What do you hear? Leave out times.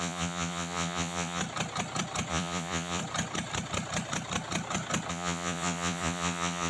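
Cummins diesel engine idling steadily on a stand, its exhaust manifold removed, so the exhaust comes straight out of the open ports in a rapid, even pulsing.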